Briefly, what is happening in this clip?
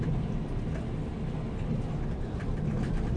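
Scania P360 dump truck's diesel engine running steadily as the unladen truck drives along, heard from inside the cab as a loud, even low rumble mixed with road noise.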